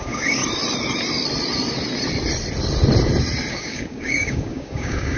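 Axial SCX24 micro RC crawler's small brushed motor and metal transmission gears whining on and off as it crawls over boards and dirt, over low wind buffeting on the microphone.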